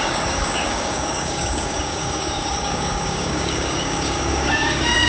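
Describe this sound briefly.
A rooster crowing faintly over a steady background hiss of outdoor ambience.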